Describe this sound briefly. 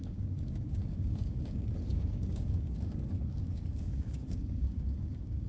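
A car driving, heard from inside the cabin.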